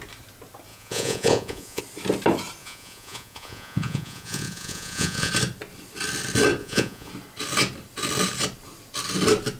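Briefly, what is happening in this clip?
Carving knife slicing shavings from a wooden boat hull, held in the hand.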